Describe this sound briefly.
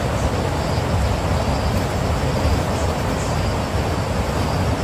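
Insects chirping in the forest.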